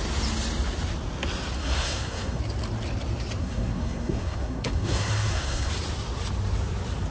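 Cherimoya leaves and branches rustling as fruit is handled and picked, with one sharp snap about four and a half seconds in, over a steady low rumble.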